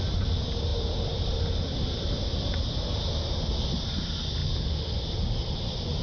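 Wind rumbling on the microphone while riding a bicycle, over a steady high-pitched drone of insects in the roadside bush.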